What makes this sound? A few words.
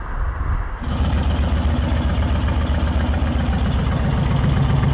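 motorcycle engine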